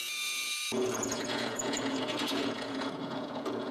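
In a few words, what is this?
drill press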